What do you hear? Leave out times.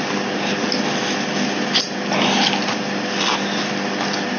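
Scattered light clicks and rustles of a baby handling a stroller's plastic harness buckle and straps, over a steady low hum.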